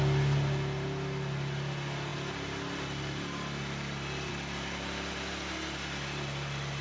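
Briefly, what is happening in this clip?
BMW M4 G82 Competition's twin-turbo inline-six (S58) running just after starting.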